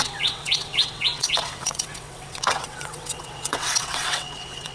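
Small birds chirping in quick runs of short falling chirps, with a few sharp clicks of a spoon against a steel bowl as thick potato-and-sago batter is stirred.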